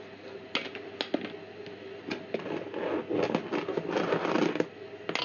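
Handling noise of plastic-sheathed 4 mm banana-plug test leads: two sharp clicks about half a second in, a longer stretch of rubbing and scraping in the middle, and another click near the end.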